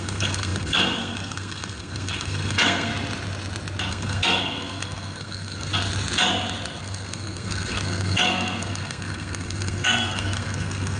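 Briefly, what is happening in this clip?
Stick (SMAW) welding arc burning a wet electrode.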